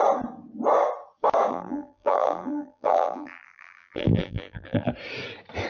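A pet dog barking repeatedly, about five barks a little under a second apart, picked up by a participant's microphone on a video call; then a couple of seconds of softer clicking and scuffling.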